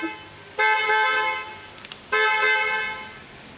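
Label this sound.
car horn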